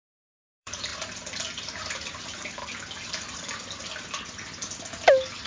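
Hot-spring water running and trickling into a wooden foot bath, starting suddenly after a second of silence. Near the end a single short, loud chirp falls sharply in pitch.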